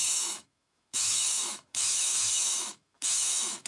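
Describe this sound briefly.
Honda TRX200SX OEM electric starter motor, freshly fitted with new brushes, spinning with no load off a jump pack in about seven short bursts.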